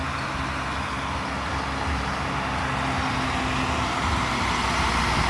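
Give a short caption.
Diesel engine of a large passenger bus approaching and pulling around a hairpin bend, its low hum growing steadily louder as it nears.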